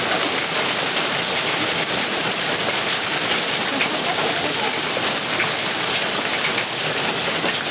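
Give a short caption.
Hail and rain falling hard on pavement, roofs and parked cars: a steady, dense hiss.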